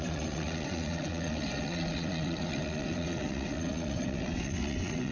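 A steady low mechanical hum of an engine or motor running, unchanging throughout.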